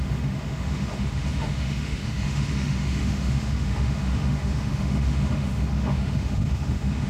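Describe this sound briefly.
Diesel engine of farm machinery running steadily at a constant speed, a low rumble with no change in pitch.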